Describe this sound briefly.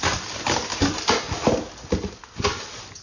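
Packaging rustling and crinkling as parts are handled and unpacked, with scattered knocks.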